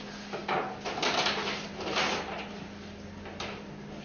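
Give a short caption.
A manila paper envelope being opened and the papers inside handled: irregular paper rustling, crinkling and tearing sounds with sharper snaps now and then.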